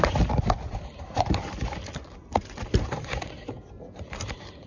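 Handling noise from a phone camera being moved about at ground level on stony soil: scattered knocks and scuffs, thinning out after about three seconds.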